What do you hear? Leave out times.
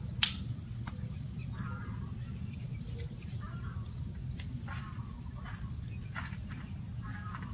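Small birds chirping now and then over a steady low rumble.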